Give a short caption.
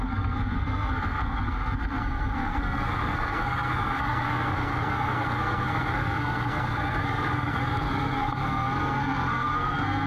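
Motorcycle engine running under way, heard from the rider's seat, with a steady road and engine drone.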